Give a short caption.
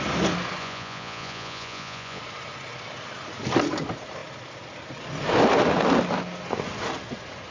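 Ford Explorer crawling over a rocky dirt trail: engine running under a steady low hum, rising and falling in several swells, with tyre and gravel noise.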